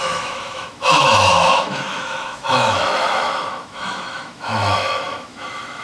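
A man groaning with heavy, breathy exhales: three drawn-out groans, each falling in pitch, with panting breaths between.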